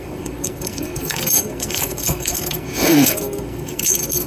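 Small metal clicks and clinks of a disassembled pin-tumbler lock's housing and plug being handled and fitted together, with one longer, louder noise about three seconds in.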